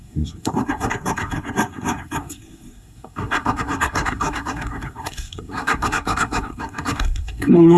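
A coin scraping the coating off a scratch-off lottery ticket, in three spells of rapid scratching with short pauses between them.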